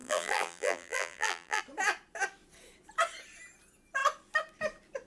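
A person laughing in a quick run of short 'ha' pulses, about three or four a second. The laughter breaks off for about a second near the middle, then starts again.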